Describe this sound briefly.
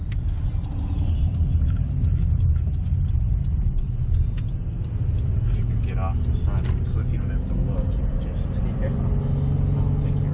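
Steady low rumble of a car on the move, heard from inside the cabin.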